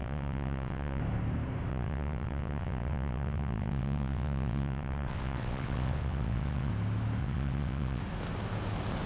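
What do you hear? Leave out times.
Heavy downpour with road traffic passing close by on a wet road.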